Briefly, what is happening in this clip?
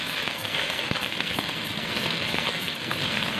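Sliced vegetables sizzling in a stainless steel wok as a metal spatula stirs and tosses them, the hiss swelling with each toss, with scattered clicks and scrapes of the spatula on the wok.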